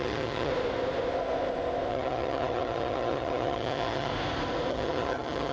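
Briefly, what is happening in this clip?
Steady rushing background noise on a video-link audio feed, with no speech.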